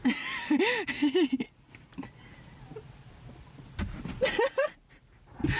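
After a brief moment of silence, women laughing and giggling while a snow brush sweeps snow off a car's side window, heard from inside the car.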